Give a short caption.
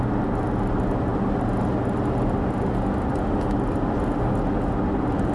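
Car running steadily: a constant low engine hum with road noise.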